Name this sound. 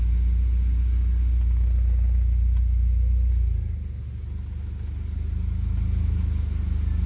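car engine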